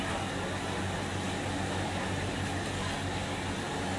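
A steady, loud mechanical drone: a low hum under an even rushing noise, unchanging throughout.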